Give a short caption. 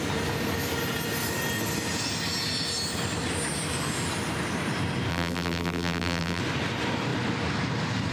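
Double-stack container train's well cars rolling past: a steady rumble of steel wheels on rail, with a high-pitched wheel squeal that comes and goes.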